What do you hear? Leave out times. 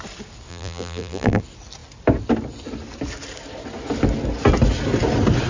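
A hard plastic coop part being handled and fitted back into an Omlet Eglu Cube: a few separate knocks.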